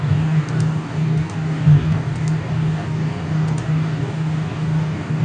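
Computer mouse clicks, faint double ticks of press and release, about five at uneven intervals, over a steady low electrical hum.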